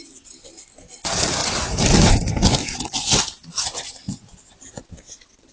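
Clear plastic wrap crinkling and rustling as it is handled over dough balls, loudest for about two seconds, then a few soft rustles and clicks.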